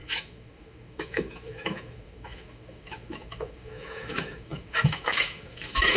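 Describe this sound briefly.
Blue painter's tape being run off the roll and rubbed down by hand along the bottom edge of a wooden cabinet, with scattered taps and scratches.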